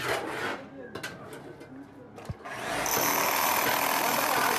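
An electric rotary hammer drill starts about two and a half seconds in and runs steadily at full power, boring into a concrete floor, with a high whine over the grinding. Voices come before it starts.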